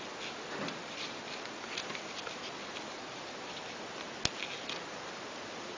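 Soft rustling and crinkling of small folded paper units as sonobe origami modules are slid together, over a steady hiss, with one sharp click about four and a half seconds in.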